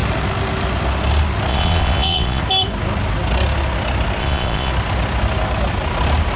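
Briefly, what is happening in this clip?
A convoy of tractors driving past, their diesel engines making a steady low rumble.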